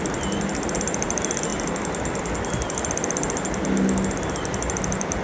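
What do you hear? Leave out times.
Spinning reel ticking softly and rapidly in an even run while a hooked barbel is played on light tackle, with a few faint short high chirps now and then.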